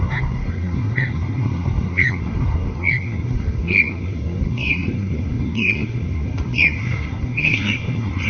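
A bird calling a series of short, downward-slurred whistled notes, about one a second, growing louder, with a few different chirps near the end. A steady low rumble runs underneath.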